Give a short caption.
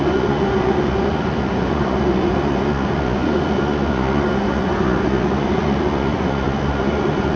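E7/W7-series Shinkansen trainsets standing at the platform, their onboard equipment humming steadily with several constant tones over an even rush of noise.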